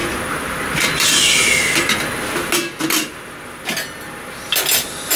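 Stainless steel CANWAY wood stove and an aluminium cook pot being handled and taken apart: scattered light metal clinks and knocks, with a short metallic scrape about one and a half seconds in.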